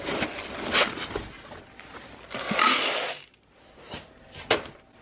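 A plastic scoop digging into a woven sack of chicken feed: the bag rustles and the feed pellets shift, with a longer rush of feed about three seconds in and a few sharp knocks of the scoop.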